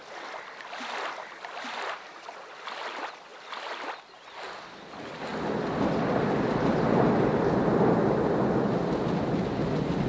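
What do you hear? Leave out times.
Water lapping.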